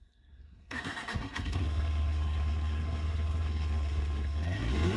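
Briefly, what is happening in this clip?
2022 KTM RC 390's single-cylinder engine starting after a brief crank and settling into idle.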